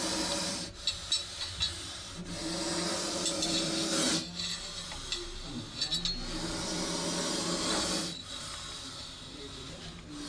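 Indian spectacled cobra hissing with its hood spread: a run of long, raspy hisses, each lasting one to four seconds, with short breaks between them.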